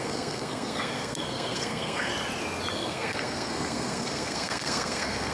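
Songbirds chirping, a scatter of short high notes over a low steady background rumble, with a single sharp click about one and a half seconds in.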